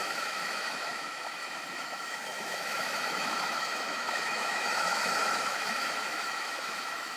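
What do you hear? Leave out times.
Small waves washing onto a sandy shore, the surf noise swelling and easing, with a steady high hum underneath.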